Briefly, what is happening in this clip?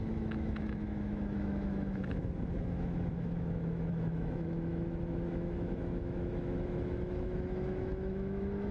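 Suzuki Hayabusa's inline-four engine under way at road speed.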